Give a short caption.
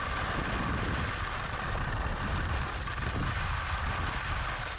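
Line skis running and scraping over firm, groomed snow in a steady hiss, with wind rumbling on the camera's microphone; the scraping eases off briefly a few times.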